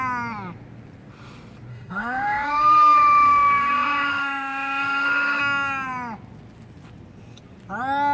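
Cat caterwauling in anger before a fight: a long drawn-out yowl that slides down in pitch and stops just under a second in, then a second long yowl of about four seconds that rises at the start, holds steady and slides down at the end, and a third yowl starting near the end.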